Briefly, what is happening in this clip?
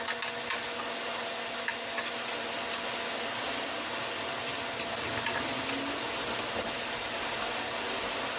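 Plastic CPVC pipe and fittings being handled and fitted together.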